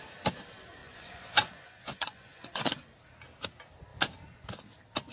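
Short-handled hoe chopping into hard, dry, stony soil in a run of sharp strikes, about ten of them roughly half a second apart. The strikes stop about a second before the end.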